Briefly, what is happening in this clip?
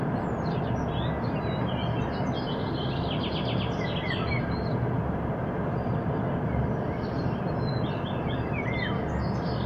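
Songbirds chirping and singing in short, scattered phrases over a steady low background rumble.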